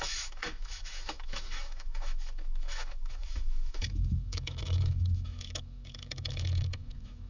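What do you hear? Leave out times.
Plastic snap clips of a Dell Latitude 3580 laptop's bottom cover clicking into place as the panel is pressed down along its edges: a long run of sharp clicks.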